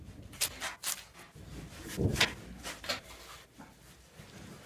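Aerated-concrete (sibit) blocks being handled and set into a partition wall: a few sharp clicks and soft knocks of block, hands and tools.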